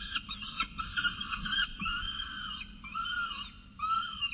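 Peregrine falcon calling: a quick run of short, harsh chattering calls, then four longer wailing calls of about half a second each.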